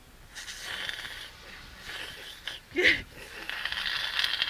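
Sucking an icy cold drink up through a straw: long airy slurping hisses, broken by a short, louder squeak about three seconds in.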